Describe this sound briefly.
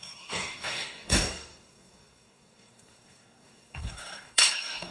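Crockery and kitchenware being handled on a counter.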